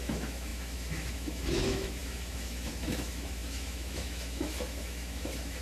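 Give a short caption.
Steady low hum of running aquarium equipment.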